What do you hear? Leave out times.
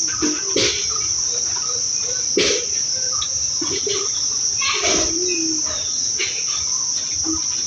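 Steady high-pitched chorus of insects, with faint scattered clicks and knocks.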